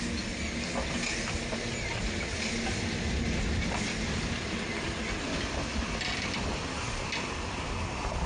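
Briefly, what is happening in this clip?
A Sentinel 0-6-0 diesel shunter running slowly while hauling a brake van and a saddle-tank steam locomotive.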